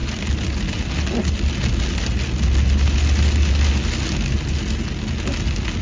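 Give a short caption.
Steady noise of a car driving in heavy rain, heard from inside the cabin: a low road and engine rumble that swells and eases, under the hiss of rain and wet tyres.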